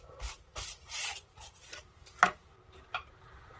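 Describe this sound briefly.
An anti-static pouch is rubbed over cardstock in a run of short, quick strokes, done to keep embossing powder from sticking to the card.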